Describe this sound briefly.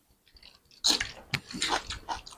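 Close-miked chewing and wet mouth noises from people eating rice with their hands, with short clicks and smacks, and fingers squelching rice on the plates.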